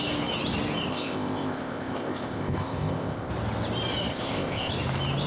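Small birds chirping here and there over a steady outdoor background hum. From about two and a half seconds in, a faint low engine drone joins in, which is taken for the garbage truck coming down the street.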